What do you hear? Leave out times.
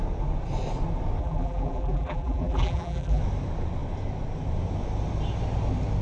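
Street traffic on wet pavement: a steady rumble and tyre noise from passing cars and a mail truck, with a few sharp knocks.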